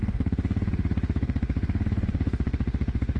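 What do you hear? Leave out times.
CF Moto 520S ATV's single-cylinder four-stroke engine running while under way, its pitch rising and falling again and again as the throttle is opened and eased.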